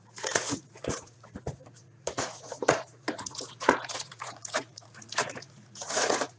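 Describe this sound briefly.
A 2015-16 Upper Deck Series Two hockey retail box is being torn open by hand, and its wrapped card packs are pulled out and stacked. It comes as a run of short, irregular rustles and crinkles of cardboard and pack wrappers.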